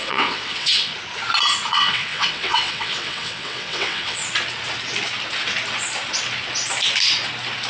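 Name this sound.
airsoft revolver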